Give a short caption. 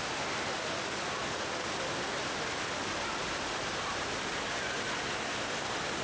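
Water pouring down a tiered cascade water feature in a steady, even rush.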